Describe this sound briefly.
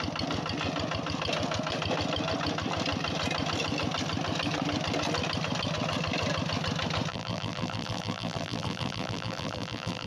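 Kubota G1000 hand tractor's single-cylinder diesel engine running with a rapid, steady knock.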